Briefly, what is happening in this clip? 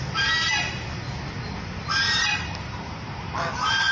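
White domestic geese honking.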